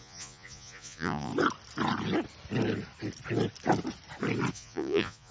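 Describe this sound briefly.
Small dogs barking in rough play.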